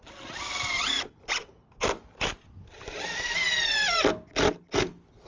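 A cordless impact driver drives two screws into wooden deck skirt boards. Each drive is a run of the motor under load, a rising whine on the first, followed by a few short bursts as the screw is set flush with the wood.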